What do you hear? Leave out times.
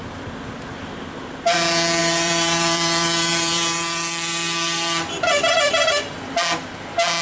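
A lorry's loud horn sounding repeatedly to warn of its approach round a blind hairpin bend.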